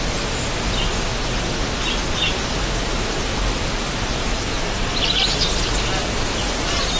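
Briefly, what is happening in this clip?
Outdoor ambience: a steady hiss of background noise with scattered short bird chirps.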